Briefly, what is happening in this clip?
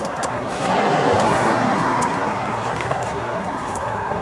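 A vehicle passing on the road.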